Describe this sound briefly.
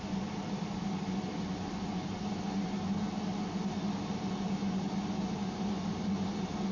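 Steam locomotive No. 850, a Southern Railway Lord Nelson class 4-6-0, approaching at the head of a train of coaches. Its sound slowly grows louder over a steady low hum.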